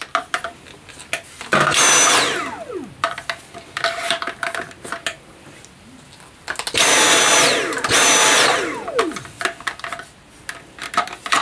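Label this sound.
vacuum cleaner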